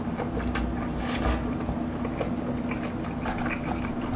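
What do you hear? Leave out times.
Person eating mala tang noodle soup.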